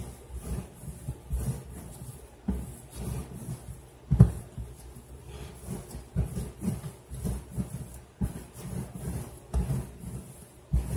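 Yeast dough for donuts being kneaded by hand on a granite countertop: a steady rhythm of soft dull thuds and rubbing as it is pressed and folded, with one sharper knock about four and a half seconds in.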